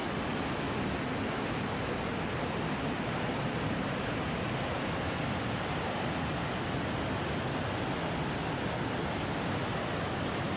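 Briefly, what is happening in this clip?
Waterfall: white water plunging and churning through a narrow rock gorge, a loud, steady rush of water with no breaks.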